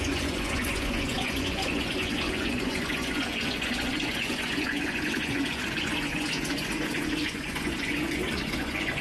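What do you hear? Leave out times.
Thin streams of water pouring from PVC pipe spouts into a backyard fish pond, a steady splashing trickle where the water falls onto the pond's surface.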